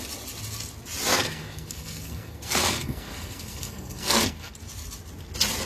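Slotted plastic litter scoop digging into and sifting sand bedding on a chicken-coop floor table, as chicken droppings are scooped out. It makes four short scraping, pouring swishes about a second and a half apart.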